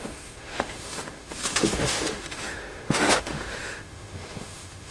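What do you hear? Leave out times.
Pointed shovel cutting and scraping into aged compost of broken-down wood chips, chicken and rabbit manure with straw on top.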